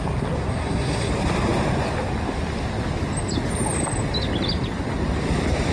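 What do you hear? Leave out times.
Seaside ambience: a steady wash of wind and small waves on a rocky pebble shore.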